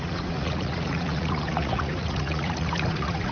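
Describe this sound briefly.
Water pouring in a steady stream from a miniature electric pump's outlet onto wet sand, splashing into a small puddle.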